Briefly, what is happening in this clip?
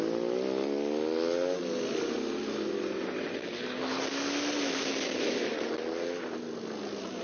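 Yamaha Serow 225WE's air-cooled single-cylinder four-stroke engine, heard from the rider's seat, revving up and dropping back again and again as it is throttled and shifted through tight turns.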